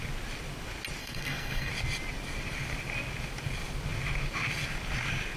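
Skis scraping and sliding on snow in uneven swishes, with low wind rumble on the microphone. There is a quick cluster of sharp clicks about half a second in.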